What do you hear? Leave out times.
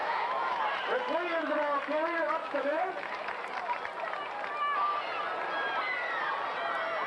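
Football spectators shouting and calling out over a steady crowd murmur.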